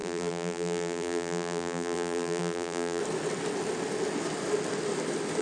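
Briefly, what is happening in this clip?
N-gauge model train running on track, a TOMIX DE10 diesel locomotive model hauling container wagons: a steady motor hum and wheel rumble with light ticking from the wheels. It grows louder as the train passes close.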